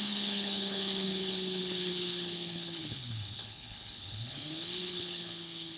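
Triumph Tiger 1050 Sport's inline-three engine running through a MIVV Oval Carbon Cap aftermarket exhaust at high revs. The pitch sags slowly while held. A little over two and a half seconds in it drops steeply and climbs back within about a second and a half, then holds high again.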